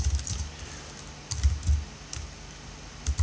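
Typing on a computer keyboard: several short bursts of keystrokes with brief pauses between them.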